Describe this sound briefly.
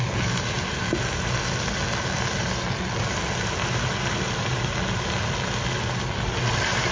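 Chicken pieces frying in hot oily masala in a pan, a steady sizzle over a low steady hum.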